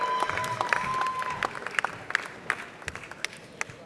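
Scattered audience applause, fuller for the first second or two and then thinning to a few separate claps.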